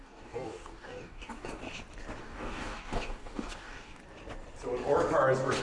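Footsteps, with a faint voice early on, then a man speaking close up for about the last second.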